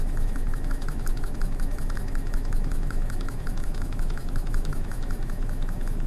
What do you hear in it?
Using My Inhaler
A short session of me shaking my inhaler, then using it. Apologies if it's a little quiet.